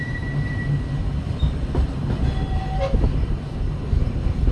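Vintage narrow-gauge steam train running, heard from an open-sided passenger car: a steady low rumble of the coaches and wheels on the track, with a few sharp clicks about a second apart.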